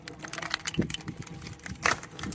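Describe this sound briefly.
Irregular knocks and light clinks of crab-pot gear being handled on a boat deck over a low wind rumble.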